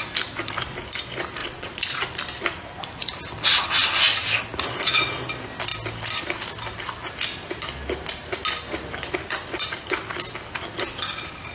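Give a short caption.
Metal chopsticks clicking, knocking and scraping against a bowl as rice is scooped up and eaten, with chewing between. The clatter comes in busier spells a few times.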